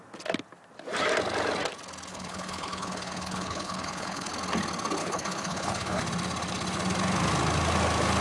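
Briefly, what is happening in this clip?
A few clicks.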